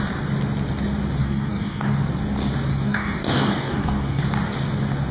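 Table tennis ball clicking off bat and table twice right at the start as a rally ends, then a few scattered light ball taps over a steady low hum.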